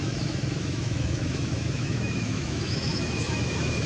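Steady low motor rumble, like an engine running out of sight, over a faint hiss.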